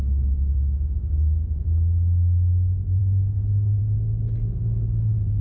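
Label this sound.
traffic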